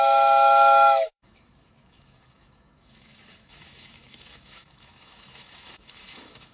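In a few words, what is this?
plastic packaging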